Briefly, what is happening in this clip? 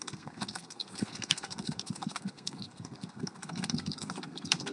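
Close-up chewing of crispy fried food: a faint, steady run of small crunches and crackles.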